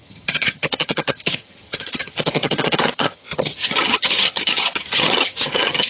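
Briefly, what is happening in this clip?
Irregular scraping and clattering strokes of hand work on a small steel part at a bench vise.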